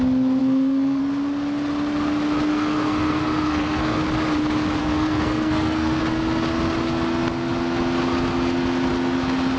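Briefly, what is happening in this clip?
2007 Yamaha FZ6n's 600 cc inline-four engine pulling hard at high revs.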